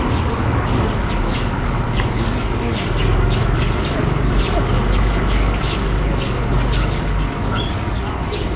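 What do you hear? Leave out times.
Outdoor ambience of many small birds chirping, short calls scattered all through, over a steady low rumble.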